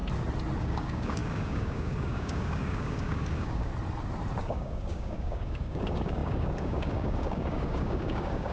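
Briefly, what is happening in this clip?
A SsangYong Rexton SUV driving slowly over a gravel track, a steady low rumble mixed with wind buffeting on a camera microphone mounted outside the vehicle.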